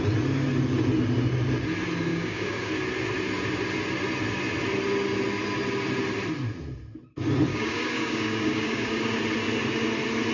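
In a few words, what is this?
blender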